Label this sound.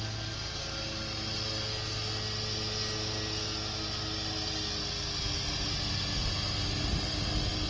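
lawn mower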